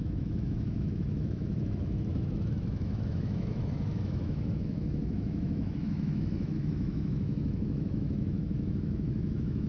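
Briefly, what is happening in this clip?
A column of many motorcycles riding together, their engines making a dense, steady rumble.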